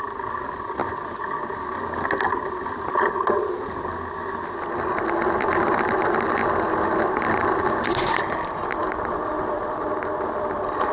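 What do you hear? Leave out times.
Bicycle riding along a track: tyre rolling noise and wind with scattered small rattles and clicks.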